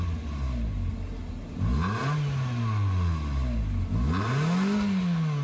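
Exhaust of a 1997 Toyota Tercel's 1.5-litre four-cylinder engine revved three times from idle, the pitch jumping up each time and sinking slowly back down.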